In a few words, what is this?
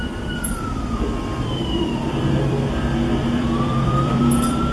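siren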